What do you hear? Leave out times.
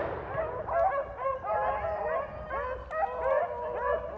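Pack of beagles baying and howling together, many voices overlapping.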